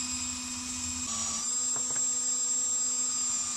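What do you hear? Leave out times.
Cordless drill running at a steady speed and spinning a buffing wheel, a constant motor whine, while a steel spanner is pressed against the wheel to polish off rust.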